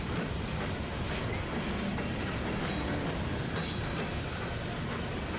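Empty coal hopper cars of a freight train rolling past, a steady loud rolling noise with repeated clicks from the wheels over the rails.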